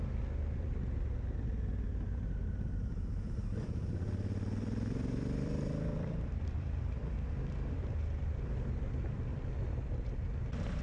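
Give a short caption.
Honda Africa Twin motorcycle engine running steadily under heavy wind noise on the microphone.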